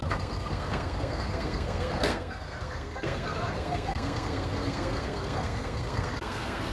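Steady low rumble of a ferry launch's engine, with people's voices over it and one sharp knock a little before the midpoint.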